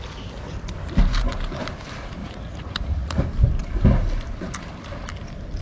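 Cats crunching dry kibble: scattered crisp clicks of chewing, with a few low thumps on the microphone.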